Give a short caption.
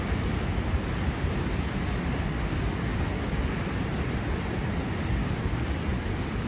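Muddy floodwater from cyclone rain pouring over a cliff as a waterfall, a loud, steady rush of falling water.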